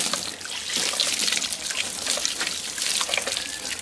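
Water poured from a plastic dipper splashing over a slaughtered duck's feathers, beginning suddenly and easing to a lighter splash and drip near the end. It is the plain-water rinse of the carcass before scalding for plucking.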